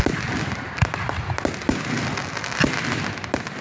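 Aerial fireworks shells bursting overhead: about nine sharp bangs at uneven intervals, several coming in quick pairs.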